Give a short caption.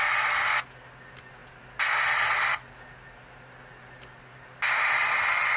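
Model diesel locomotive's motor whirring in stop-start bursts.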